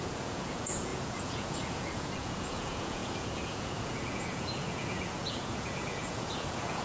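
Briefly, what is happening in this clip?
Small birds chirping on and off in the trees over a steady, low background noise of outdoor ambience. A few brief, sharp, high chirps stand out above the rest.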